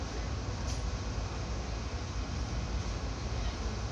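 Running noise of a moving train heard from inside a carriage: a steady low rumble with wheel and track noise, and a short click about a second in.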